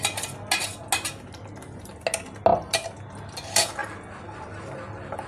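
Metal spoon clinking and scraping against a metal kadai while stirring a thick masala gravy: a run of sharp, irregular clinks, some ringing briefly.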